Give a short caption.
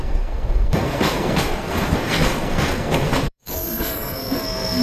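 Train running on the rails.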